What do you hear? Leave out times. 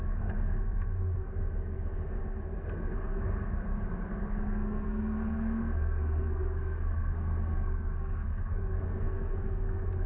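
An engine running steadily throughout, its pitch lifting slightly and easing back several times as the revs rise and fall.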